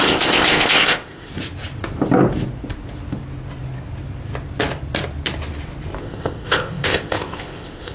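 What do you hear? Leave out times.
A tarot deck being riffle-shuffled.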